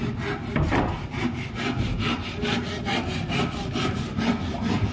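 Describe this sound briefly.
Handsaw cutting through a wooden shuttering plank in rapid, steady back-and-forth strokes.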